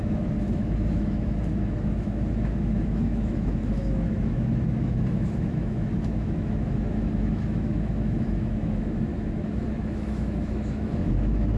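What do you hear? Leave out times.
Double-decker bus driving, heard from the upper deck: a steady engine drone and road rumble, the low engine note stepping up and down several times as it works through the gears.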